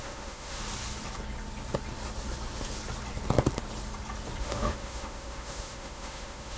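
Soft rustling and handling of baby clothes on a doll, with a few light knocks, over a steady hum and hiss.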